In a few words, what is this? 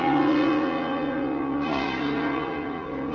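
church bell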